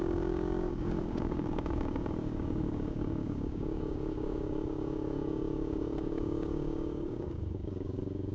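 CFMoto 700 CL-X Sport's parallel-twin engine running at road speed through an S&S slip-on exhaust. Near the end the note drops lower and quieter as the bike slows.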